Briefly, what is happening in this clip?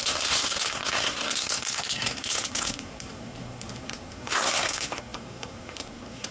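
Paper scraps and cardstock rustling and crinkling as they are handled and laid on a card.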